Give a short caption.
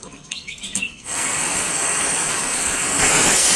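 Angle grinder with a thin cutoff disc running and cutting through thin-walled square steel tubing.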